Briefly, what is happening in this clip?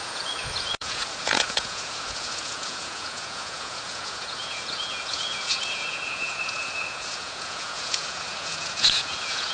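Outdoor field ambience with faint, repeated bird chirps and a few sharp clicks.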